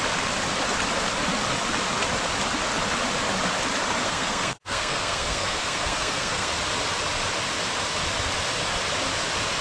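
Steady rush of a mountain creek tumbling over rocks in a small cascade, with a brief dropout about halfway through.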